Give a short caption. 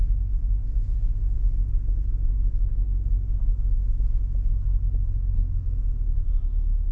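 Steady low rumble of engine and road noise heard from inside the cabin of a moving Nissan Patrol Y62.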